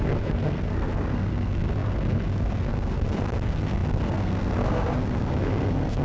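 Motorcycle riding at steady road speed: loud, constant wind rush over the microphone with the engine running underneath.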